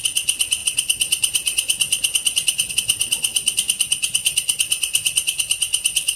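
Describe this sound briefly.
A katydid (bush cricket, family Tettigoniidae) singing a continuous, rapid, high-pitched buzzing trill, the 'creeeet' call.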